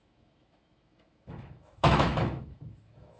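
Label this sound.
door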